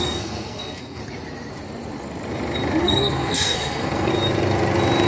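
Mercedes-Benz city bus pulling in close to the curb, its engine running louder as it nears. A short hiss comes about three seconds in, and a steady whine follows as it slows.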